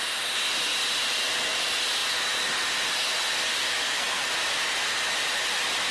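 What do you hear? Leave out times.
Helicopter in flight: loud, steady turbine and rotor noise with a high whine running through it.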